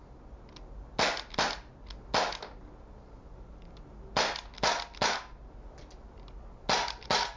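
Umarex Walther P38 CO2 blowback BB pistol firing about nine shots in three quick groups of two or three, each a sharp snappy pop. The steel BBs strike the tin can targets, and one can is knocked down near the end.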